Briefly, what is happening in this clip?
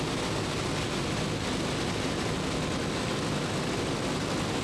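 A B-17's four Wright R-1820 Cyclone radial engines, heard from inside the flight deck, running at climb power just after takeoff as a loud, even drone.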